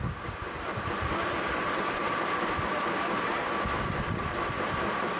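Pair of 20 and 28 horsepower Minneapolis steam traction engines running in tandem, belted to a sawmill and working steadily under load, with a steady whine running through the din.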